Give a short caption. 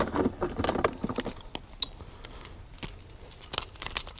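Metal clinking and rattling of a musky lure's treble hooks, split rings and a steel leader snap, as one lure is unclipped and another is handled and clipped on. The clicks come irregularly, in quick clusters.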